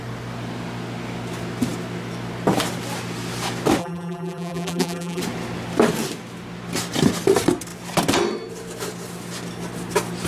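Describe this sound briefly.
A steady low mechanical hum.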